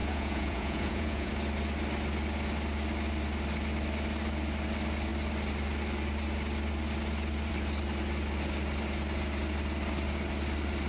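Heavy diesel engine idling steadily, with a brief high squeak near the end.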